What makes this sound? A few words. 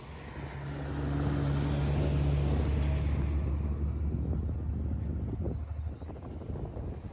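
motorcycle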